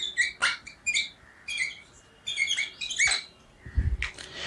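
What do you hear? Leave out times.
Dry-erase marker squeaking against a whiteboard while a word is written: a run of short, high squeaks in clusters, one for each stroke, with a couple of sharper taps of the marker tip.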